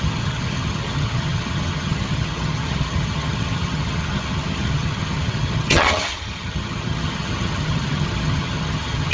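M25 9mm (.35 calibre) air rifle firing twice, about three and a half seconds apart, each shot a single sharp report heard from the target end of the range.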